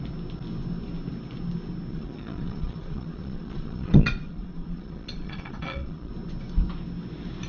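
Knife and fork clinking and scraping on a ceramic dinner plate, with one sharp clink about three and a half seconds in. A second plate is set down on the wooden table a couple of seconds later, giving a ringing clink and a short thud, over a steady low hum.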